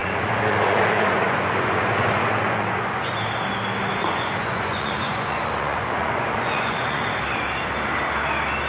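Outdoor ambience: a steady hum of distant traffic that swells briefly near the start, with faint bird chirps and a single click about four seconds in.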